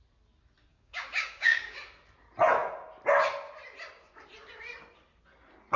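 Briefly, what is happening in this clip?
Dog barking in short runs of two or three barks.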